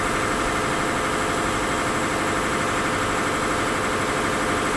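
Steady, even mechanical drone of the fuel system being run to prime a newly fitted diesel fuel line and spin-on filter housing, pushing fuel up toward an open fitting that has not yet bled through.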